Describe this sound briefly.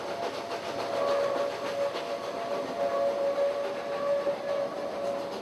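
Narrow-gauge train rolling through a tight curve, its wheel flanges squealing against the rails: a squeal of several held tones that drops out and returns, over the steady rumble and clatter of the cars.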